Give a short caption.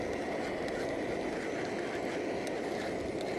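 Salo, onion and ketchup frying in a pot: a steady, loud sizzle with small crackles throughout.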